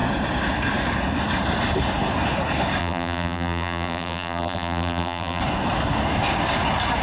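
VL80K electric locomotive with a freight train approaching: a steady rumble, with clicks of the wheels over rail joints that become more frequent from about halfway through.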